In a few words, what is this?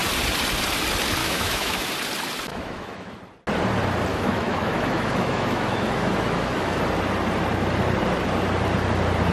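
motorcycle engine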